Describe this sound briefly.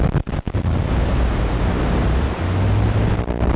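FPV quadcopter's brushless motors and propellers buzzing loudly, picked up by the onboard microphone and sent over the analog video link. The pitch shifts now and then with the throttle, and the sound is broken by several brief crackling dropouts in the signal.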